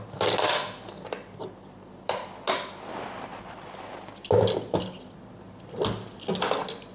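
Scattered metallic clinks and knocks, the loudest about four seconds in, with a light rustle between them, as a spool of gasless flux-core welding wire is handled and fitted into a MIG welder's wire-feed compartment.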